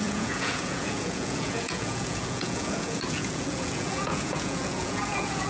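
Meat sizzling steadily on a tabletop yakiniku grill, with a metal spoon clinking against a ceramic bowl about five times in the second half.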